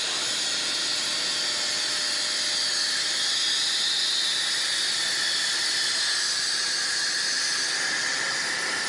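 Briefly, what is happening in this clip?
Plasma torch of a CNC pipe profile cutting machine cutting through a square steel tube: a loud, steady, high-pitched hiss of the arc and its gas jet that carries on without a break.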